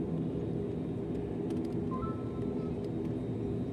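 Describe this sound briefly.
Jet airliner engines running at taxi idle: a steady rumble with a low hum.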